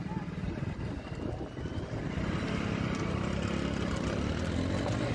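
Motorcycle engine running steadily while riding along the road, louder from about halfway through.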